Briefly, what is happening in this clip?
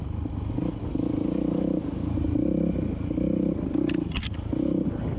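Dirt bike engine running while being ridden on a rough trail, its note rising and easing with the throttle, with clatter from the bike over the ground and a few sharp knocks.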